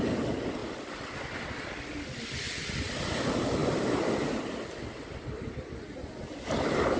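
Surf breaking and washing up over a pebble beach. It comes in three surges: one at the start, one about two and a half seconds in, and a sudden one near the end.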